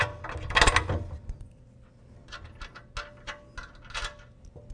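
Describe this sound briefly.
Steel bolts, washers and lock washers clinking and rattling as they are handled and fitted by hand through a steel tire carrier's mounting plate.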